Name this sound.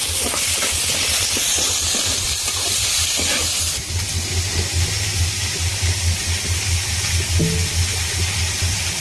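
frying vegetables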